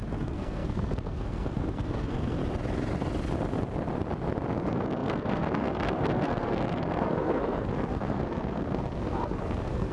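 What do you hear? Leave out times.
Yamaha XT600 2KF's air-cooled single-cylinder four-stroke engine running steadily while the bike is under way, with heavy wind noise on the microphone.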